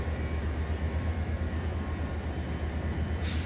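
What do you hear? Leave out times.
Metrolink commuter train's diesel locomotive running close by, a loud steady low drone with a fine throb, as the train moves along the platform.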